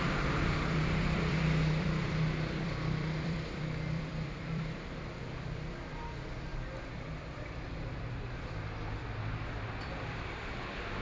Binhai 1st Rd., Gushan Dist. - walking on the Road
walking on the Road, Traffic Sound, Various shops voices
Sony PCM D50+ Soundman OKM II
Kaohsiung City, Taiwan, 21 May 2014, 18:37